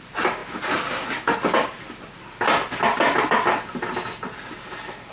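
Plastic cling wrap being pulled off its roll and out of the box, crinkling and crackling in a series of short bursts, the busiest stretch about two and a half seconds in.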